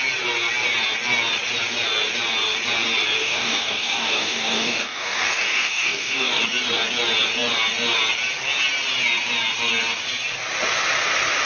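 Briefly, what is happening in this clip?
Angle grinder grinding the steel of a spanner, a loud steady grinding hiss broken by several brief dips.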